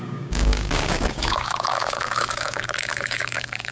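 Drink poured into a glass: a low thump, then about three seconds of pouring liquid that cuts off abruptly.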